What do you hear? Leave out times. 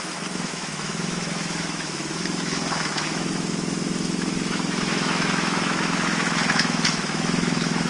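Jeep Cherokee Trailhawk SUV engines running as they crawl through a flooded, muddy trail rut.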